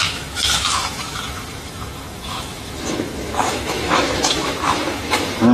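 Close-up chewing and crunching of crispy fried chicken wing, with a few sharp crackles of the batter in the first second. A short, loud vocal sound from the eater comes a little before the end.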